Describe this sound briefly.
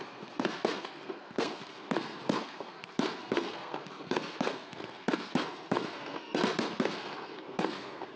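Fireworks firing in rapid succession from the ground.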